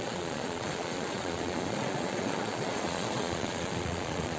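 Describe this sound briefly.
Sea surf.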